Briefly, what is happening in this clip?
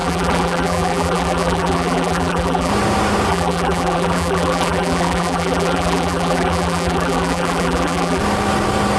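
Rotary shear shredder running steadily, a constant mechanical hum with a low drone and a couple of fixed higher tones. No separate crunches or knocks stand out.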